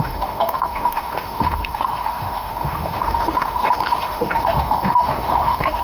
Ventė Cape, Lithuania, underwater
Hydrophone recording from the pier